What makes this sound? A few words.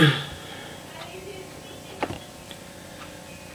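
computer click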